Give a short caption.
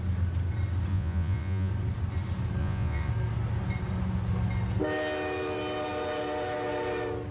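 CSX intermodal freight train's diesel locomotives rumbling past as the double-stack container cars roll by. The locomotive horn sounds two long multi-note chords.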